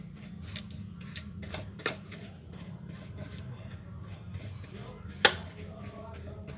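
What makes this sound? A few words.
pastry brush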